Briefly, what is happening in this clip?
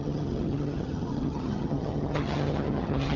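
Wind buffeting the microphone over the rumble of a Bolliger & Mabillard flying coaster train running along its track.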